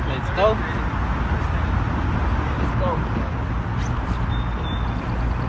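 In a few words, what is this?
vehicle engine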